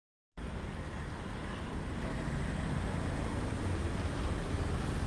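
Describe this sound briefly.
Steady road traffic noise, a continuous rumble of passing vehicles.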